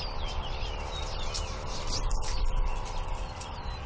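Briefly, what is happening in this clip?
Outdoor ambience.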